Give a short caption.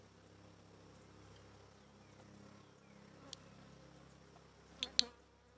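Honeybees buzzing around open hives in a steady, wavering hum.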